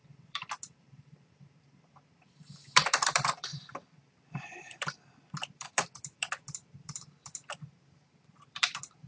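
Computer keyboard keys and mouse buttons clicking, single clicks and short flurries of keystrokes at irregular intervals, over a faint steady low hum.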